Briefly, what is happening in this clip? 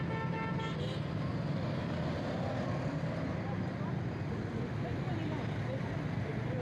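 Busy street traffic: motorcycles, auto-rickshaws and cars running, with a steady low engine drone throughout.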